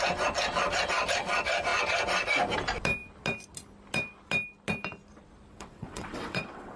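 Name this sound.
blacksmith hammer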